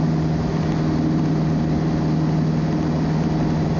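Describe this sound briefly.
Cessna 172's piston engine and propeller running steadily in flight, heard from inside the cabin as a constant loud drone with a strong low hum that does not change.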